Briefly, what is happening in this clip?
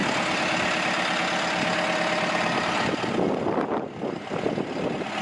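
Diesel engine of a DAF LF55 refrigerated truck running steadily at idle.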